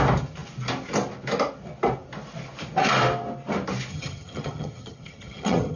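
Sheet-metal outer cover of a microwave oven being pulled and worked loose while the unit is shifted about: a series of knocks and clunks of metal, the loudest about three seconds in.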